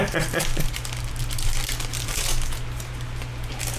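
Foil wrapper of a Bowman Draft jumbo baseball card pack being torn open and crinkled by hand, in irregular crackling rustles.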